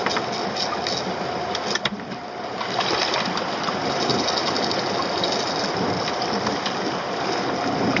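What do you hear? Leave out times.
Small boat's outboard motor running steadily, with water washing against the hull, and a few sharp clicks from handling the hooked mackerel.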